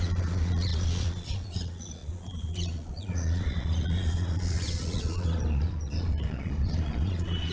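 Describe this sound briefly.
Outdoor ambience of small birds chirping repeatedly over a low steady background hum, starting after a brief silence.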